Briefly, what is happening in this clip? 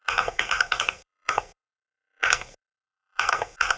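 Typing on a mechanical keyboard.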